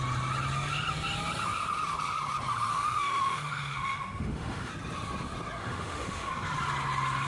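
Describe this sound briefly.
Ford Thunderbird coupe doing donuts: its tyres squeal continuously while the engine is held at high revs that rise and fall again and again.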